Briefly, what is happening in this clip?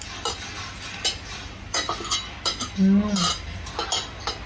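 Forks and spoons clicking and scraping against plates and takeaway containers during a meal, a scatter of short sharp clinks.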